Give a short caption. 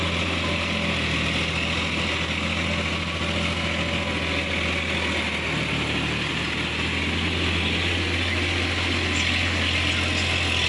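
TAFE 5450 DI tractor's diesel engine running steadily under load as it pulls a rotavator through a flooded, muddy paddy field.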